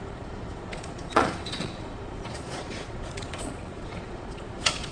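Metal clinks and ticks of a ratchet and loose bolts being handled while the cylinder head bolts come out of a V8. The sharpest clink, with a brief ring, comes about one and a half seconds in, another near the end, and there are light ticks in between.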